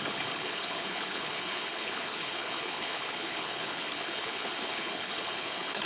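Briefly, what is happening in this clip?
Steady rushing of a mountain stream.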